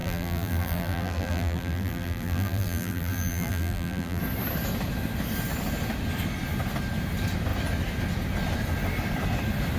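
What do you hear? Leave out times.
Double-stack container train of intermodal well cars rolling past at track level: a steady rumble of steel wheels on the rails, with occasional brief high wheel squeals.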